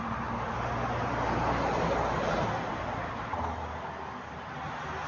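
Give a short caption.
Motorway traffic going past, with trucks and cars swelling and fading one after another.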